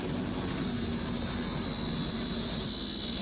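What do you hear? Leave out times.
Märklin Z scale model train running past.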